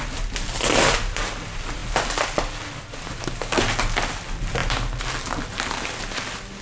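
Plastic bubble wrap crinkling and crackling as it is pulled away from a cardboard box, in irregular rustles with a loud crackle about half a second in.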